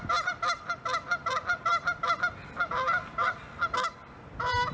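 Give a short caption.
A flock of Canada geese honking loudly and rapidly, many calls from several birds overlapping almost without pause.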